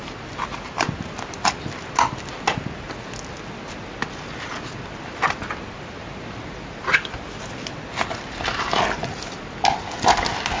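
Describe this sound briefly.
Sticky slime squeezed and pulled by hand out of a plastic tub: scattered wet clicks and pops with short crackling, tearing stretches as it peels and stretches away from the plastic.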